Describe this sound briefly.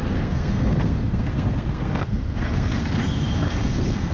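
Mountain bike descending a dry dirt and gravel trail: loud wind buffeting on the bike-mounted camera's microphone over the hum of the tyres, with scattered knocks and rattles from rocks and the bike.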